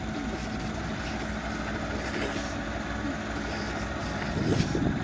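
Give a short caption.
Engine of a small paddy-field tractor running steadily as it works through flooded rice-field mud.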